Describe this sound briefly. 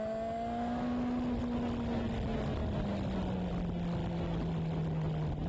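Kawasaki ZX-6R 636's inline-four engine heard from the bike's onboard camera, with wind noise on the microphone. The revs hold steady.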